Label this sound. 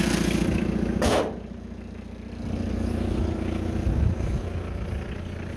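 diesel engine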